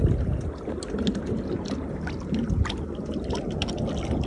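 Small waves lapping against the hull of a jet ski drifting with its engine off, with scattered light water slaps over a low wind rumble.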